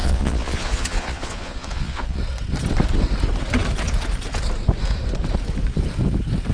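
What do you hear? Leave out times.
Wind buffeting the helmet camera's microphone while a Santa Cruz Bronson mountain bike rattles and knocks over rough singletrack at speed.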